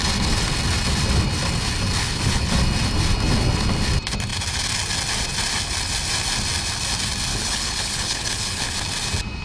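Titanium flux-core MIG welder arc running steadily as a bead is laid, with a short break about three and a half seconds in. It stops near the end.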